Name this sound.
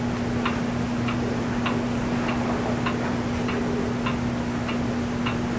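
clock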